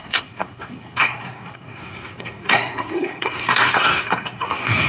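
A quick run of sharp clicks and taps, then a couple of single taps and a few seconds of rustling, as spitz puppies move about in a wire cage.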